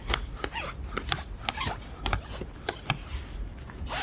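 Irregular sharp clicks and rubbing as a landing net is worked in the water to net a small zander, with a brief rush of noise near the end. Low wind rumble runs underneath.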